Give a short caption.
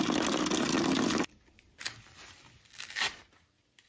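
Light knocks and rustles of small items being handled in a plastic bucket.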